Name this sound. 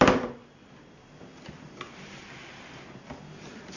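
packaging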